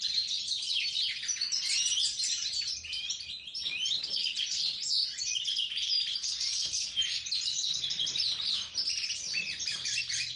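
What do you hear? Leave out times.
Caged goldfinches and canaries singing together: dense, continuous twittering and warbling with many quick trills and slurred notes, several birds at once.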